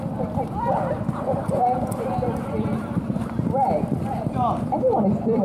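Hoofbeats of a pony cantering on a sand arena, with people's voices talking over them.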